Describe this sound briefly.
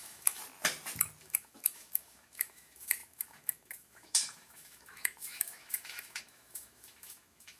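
American Bully puppy tugging and chewing at a jeans leg on a tiled floor.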